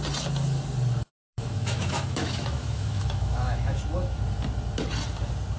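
Shrimp sizzling in a large aluminium pan of fried onions and spices while a metal spatula stirs them, scraping and clanking against the pan now and then over a steady low hum. The sound cuts out completely for a moment a little after one second.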